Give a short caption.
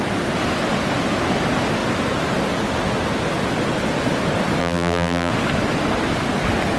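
Muddy floodwater rushing and breaking in waves: a steady, loud rush of turbulent water.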